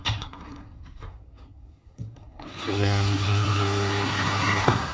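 The small electric motor of an overlock sewing machine runs with no drive belt fitted, starting about two and a half seconds in. It gives a steady hum with a whine that rises and falls in pitch as the speed changes, with a click near the end. Knocks from the motor being handled come in the first moment. This is a motor that keeps working loose from its mount.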